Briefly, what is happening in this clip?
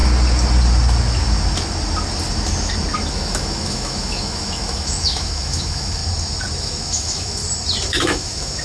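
Steady high chorus of crickets.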